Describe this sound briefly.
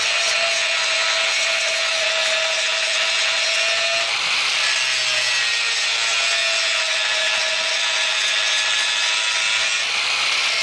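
Angle grinder running and grinding a steel plate held in a vise: a steady motor whine over a harsh grinding hiss.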